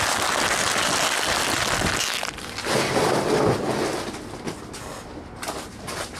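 Empty foil trading-card pack wrappers being crumpled and gathered by hand: a loud crinkling for about two and a half seconds, then softer scattered crackles that die away.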